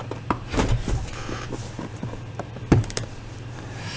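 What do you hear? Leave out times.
Cardboard LEGO box being handled and opened.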